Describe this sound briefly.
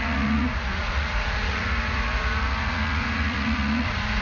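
Race car engine accelerating hard, heard onboard from the front of the car.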